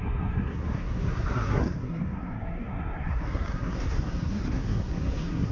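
Heavy wind buffeting the microphone over the rushing splash of water off the hulls of a Hobie 16 catamaran sailing at speed.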